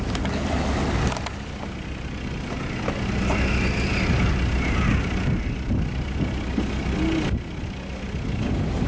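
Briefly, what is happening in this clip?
Narrowboat's diesel engine running steadily at low revs as the boat moves slowly through the lock.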